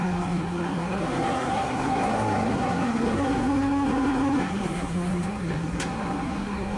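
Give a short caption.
Nissan 350Z race car's 3.5-litre V6 engine, heard inside the cabin, pulling hard at full throttle. Its note climbs steadily and drops sharply at each upshift, a few times over.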